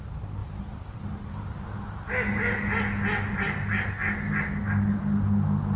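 A duck quacking in a quick run of about ten calls, starting about two seconds in and lasting some two and a half seconds, over a faint steady low hum.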